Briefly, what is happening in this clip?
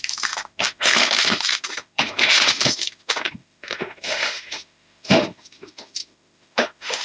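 Plastic wrapping on a box of trading cards crinkling and tearing as it is opened, with the cards handled. It comes in many short, irregular rustles with brief pauses between.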